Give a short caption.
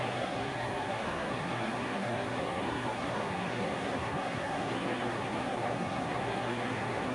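Industrial compressor running steadily: a continuous mechanical hum with several held tones over a hiss, unchanging in level.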